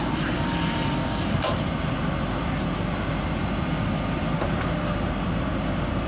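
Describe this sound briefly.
JCB backhoe loader's diesel engine running steadily while the backhoe digs and lifts soil.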